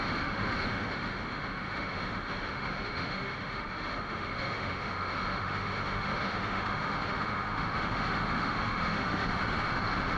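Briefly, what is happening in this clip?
Yamaha R15 motorcycle's 155 cc single-cylinder engine running steadily at road speed, heard from the rider's seat mixed with rushing wind.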